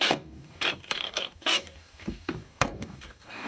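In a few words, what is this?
cordless drill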